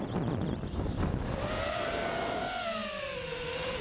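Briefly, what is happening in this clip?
Brushless motors of a Diatone Roma F5 V2 FPV quadcopter whining in flight, the pitch sweeping up and down with the throttle through flips and dives.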